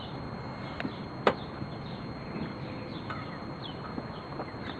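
Small birds chirping over a steady background hiss, with short high chirps scattered throughout and a sharp click about one and a half seconds in.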